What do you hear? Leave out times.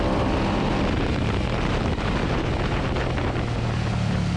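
Ducati S4RS motorcycle's L-twin engine running hard under way. The revs climb and drop several times as it accelerates through the gears and backs off.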